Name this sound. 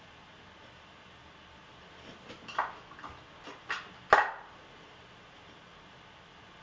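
clicks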